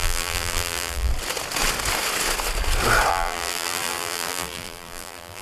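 Foil emergency thermal blanket crinkling and rustling as it is moved, dying away about four and a half seconds in.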